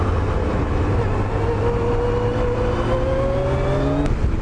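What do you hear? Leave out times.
Kawasaki ZX12R's inline-four engine running as the bike rides off at low speed, the revs climbing and dropping several times.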